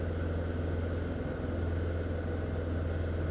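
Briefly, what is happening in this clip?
Light single-engine propeller aircraft in cruise flight: engine and propeller droning steadily with a deep, unchanging hum, heard from inside the cockpit.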